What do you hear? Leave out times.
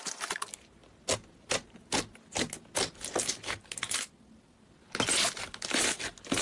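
Slime being squeezed, pressed and stretched by hand, making many irregular sticky clicks and pops.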